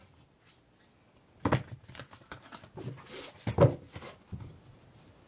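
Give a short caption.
Oracle cards being handled and a card drawn from the deck: a string of irregular rustles, clicks and soft knocks on the tabletop.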